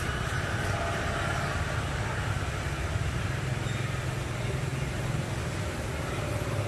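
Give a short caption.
Steady low rumble of outdoor background noise, with no clear single event.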